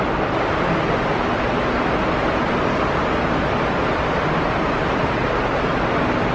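Steady hiss and low rumble of background noise, with no distinct events.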